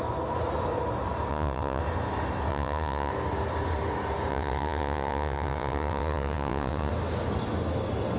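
Sound installation's ambient drone: a loud, steady, dense low rumble, with a held tone above it that fades out about five seconds in.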